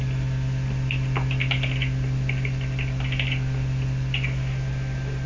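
Typing on a computer keyboard: a scattered run of light key clicks starting about a second in, over a steady low electrical hum.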